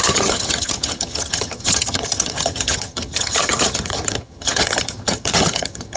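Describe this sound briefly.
Plastic resealable bag crinkling and rustling as it is opened and handled.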